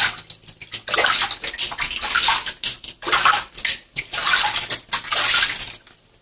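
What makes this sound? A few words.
water splashing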